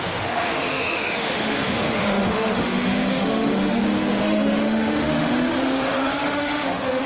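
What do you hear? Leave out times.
Super 1600 rallycross cars' four-cylinder engines revving hard as they race round the circuit, the pitch climbing and dropping again and again with throttle and gear changes.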